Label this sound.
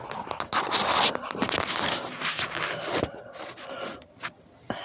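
breathing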